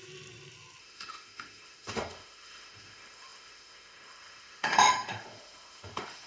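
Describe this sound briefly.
Masala sizzling in an aluminium kadai as marinated chicken pieces are tipped in from a steel bowl and stirred with a slotted steel spoon. Scattered metal clanks of bowl and spoon on the pan.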